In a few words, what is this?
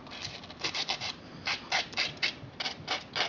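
nail file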